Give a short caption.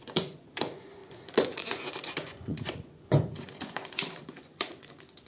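Scissors snipping through a stiff clear plastic blister pack.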